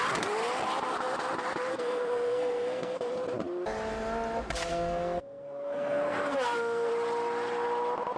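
McLaren 720S twin-turbo V8 through free-flow downpipes and a non-valved titanium double X-pipe exhaust, revving hard to a very high-pitched wail and holding there. It climbs and holds twice, with abrupt cuts between separate clips.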